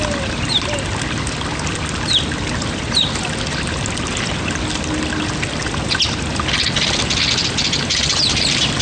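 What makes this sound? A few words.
sparrow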